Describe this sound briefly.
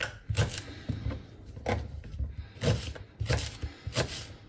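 Kitchen knife chopping garlic cloves on a cutting board.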